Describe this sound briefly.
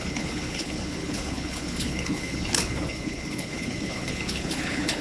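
Electric boat lift motor running steadily as it lowers the boat on its cables.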